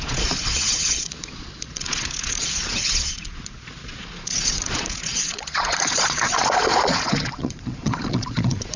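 Fishing reel being cranked, its gears clicking irregularly, while a fish is played in.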